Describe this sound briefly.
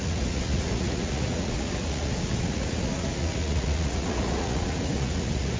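Steady rushing roar of air and machinery echoing along an underground metro tunnel, with a low hum beneath it and no change throughout.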